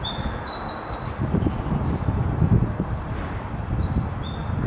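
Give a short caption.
Birds chirping.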